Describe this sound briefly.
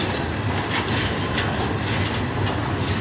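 Freight train cars rolling past at close range: a steady rumble of steel wheels on rail, with clicks as the wheels pass over rail joints.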